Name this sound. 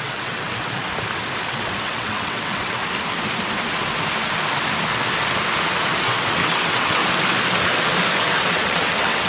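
stream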